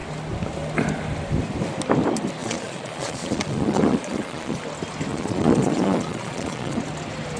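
Harbour water lapping against the boulders of a rock breakwater, in swells every couple of seconds, with wind on the microphone and a faint steady low hum.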